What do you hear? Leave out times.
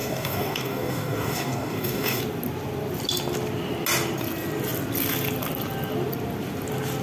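A metal spoon scooping seasoned chicken pieces from a ceramic bowl onto banana leaves: a handful of faint clinks and taps.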